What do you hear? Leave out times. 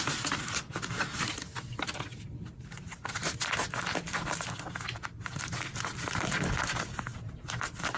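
A homemade paper blind bag wrapped in clear tape being handled and torn open: paper and tape crinkling and tearing in irregular bursts.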